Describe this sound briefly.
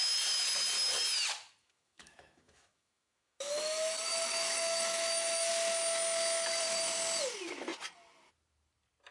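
Cordless drill boring a 5/16-inch hole down into wooden water-wheel spokes, in two long runs.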